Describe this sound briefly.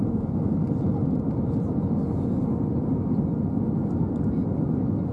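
Steady in-cabin roar of an Airbus A320-232 in flight, made by its IAE V2500 engines and the airflow over the fuselage. The noise is a deep, even rumble with a faint steady hum in it.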